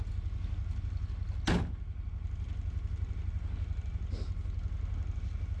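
A vehicle engine idling with a steady low drone, and a single loud clunk a little over one and a half seconds in.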